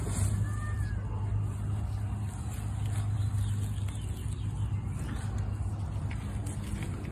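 Golden retriever puppies playing in grass. One gives a brief faint whine about half a second in, and a weaker one comes later, over a steady low hum.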